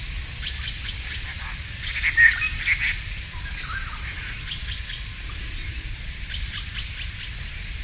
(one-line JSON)
{"title": "竹25鄉道, Guanxi Township, Hsinchu County - A variety of birds call", "date": "2017-09-15 17:18:00", "description": "A variety of birds call, Insects sound, Evening in the mountains, Binaural recordings, Sony PCM D100+ Soundman OKM II", "latitude": "24.76", "longitude": "121.15", "altitude": "338", "timezone": "Asia/Taipei"}